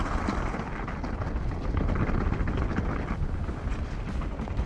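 Wind buffeting the microphone over the rattle and tyre noise of a mountain bike being ridden on a wet trail, with many small clicks and knocks.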